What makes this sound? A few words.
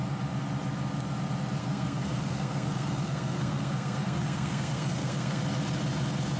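diesel locomotive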